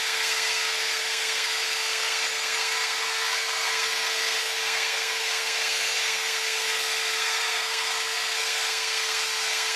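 Handheld electric rotary sanding tool running steadily at high speed, a constant whine with a dense hiss as it sands the powder coating off a motorcycle wheel hub. Near the end the motor winds down.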